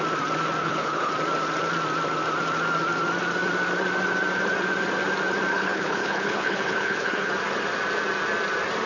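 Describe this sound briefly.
3D-printed RC snow blower's electric motor and ABS-geared transmission running under load, its impeller churning water and flinging it out the chute. The whine rises slowly in pitch.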